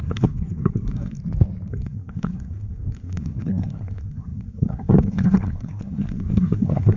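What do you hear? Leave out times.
Water sloshing and gurgling around a submerged camera, heard as a muffled low underwater rumble.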